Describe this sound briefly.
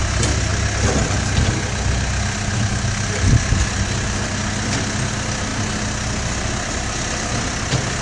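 Case 590 backhoe loader's diesel engine running steadily at low revs while it handles a steel trench shoring box hung from its front bucket.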